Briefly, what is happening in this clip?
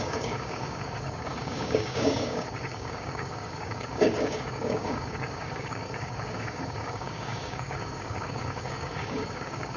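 Kitchen knife slicing through chorizo on a plastic chopping board: irregular cuts and sharp taps of the blade on the board, over a steady low background hum.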